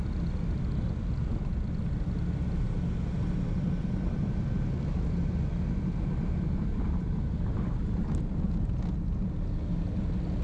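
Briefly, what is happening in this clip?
Steady low wind rumble on an action camera's microphone while riding a motorbike in heavy road traffic.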